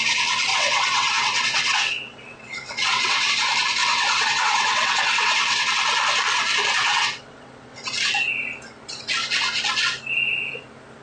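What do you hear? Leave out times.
Sandpaper rubbed rapidly back and forth over an electric iron's thermostat contact points, scraping off the black corrosion that keeps the contacts from closing and the iron from heating.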